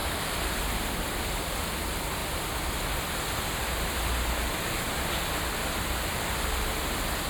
Zhonghe St., Shulin Dist., New Taipei City - Beside streams
Beside streams, Traffic Sound, Traveling by train
Sony PCM D50+ Soundman OKM II